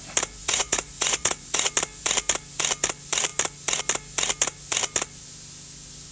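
A rapid, uneven run of sharp clicks, about six a second, that starts just after the beginning and stops about a second before the end, over a faint steady low hum.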